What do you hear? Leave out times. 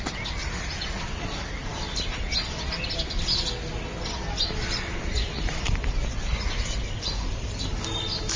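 Small birds chirping now and then over a steady low outdoor rumble, with a few short clicks.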